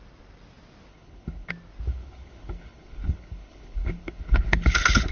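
Footsteps and the rustle and crackle of brush and branches as an airsoft player pushes through undergrowth, with a sharp click a little over a second in; the thuds and crackling get much louder over the last second and a half.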